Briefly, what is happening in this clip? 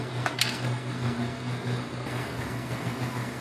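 Fishing boat's engine running steadily at cruising speed, a low even drone, over a rushing of wind and wake water.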